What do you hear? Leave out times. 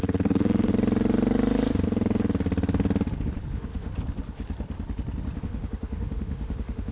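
Motorcycle engine revving hard.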